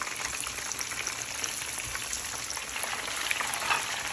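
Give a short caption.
Breaded chicken cutlets sizzling in hot oil in a shallow skillet, a steady crackling fry.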